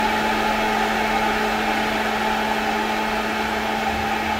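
Power supply fan of a Snapmaker 2.0 A350 running steadily with a low hum, a bit on the loud side, as the machine boots.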